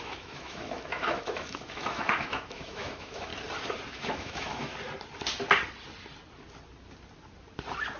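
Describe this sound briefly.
Rustling and soft knocks as a mesh tote bag is handled, opened and moved on a table.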